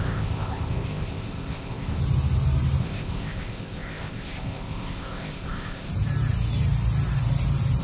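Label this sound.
insects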